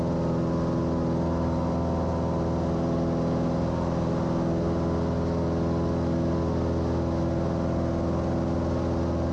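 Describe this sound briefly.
Cessna 182's six-cylinder piston engine and propeller droning steadily at takeoff power, heard from inside the cabin, through the takeoff roll and climb-out.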